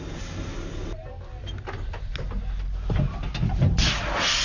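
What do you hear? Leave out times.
High-pressure water jet from a Gaocheng GC-RS3 2300-watt pressure washer's spray gun, hissing steadily against the inside of a truck cab's roof lining.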